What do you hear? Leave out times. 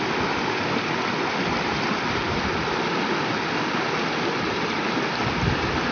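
Shallow mountain stream rushing and splashing over rocks in a steady, continuous wash of water noise, with a few brief low thumps now and then.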